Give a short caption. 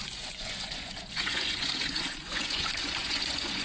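Tap water running in a thin steady stream and splashing into a plastic basin of water.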